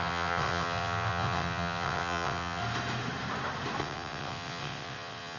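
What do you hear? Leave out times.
Kanto Railway Joso Line diesel railcar passing through without stopping and running away.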